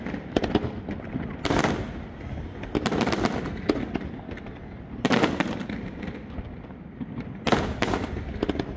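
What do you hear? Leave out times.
Aerial fireworks display.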